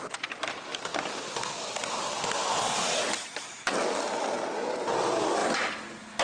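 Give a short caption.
Skateboard wheels rolling hard on concrete, with sharp wooden clacks of the board's tail popping and landing. The rolling noise breaks off and changes abruptly several times.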